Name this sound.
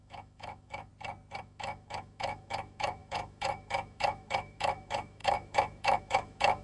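ticking clock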